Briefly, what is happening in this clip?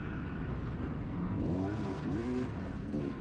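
Yamaha YZ250 two-stroke dirt bike engine under way, revving hard up and down as the throttle is worked.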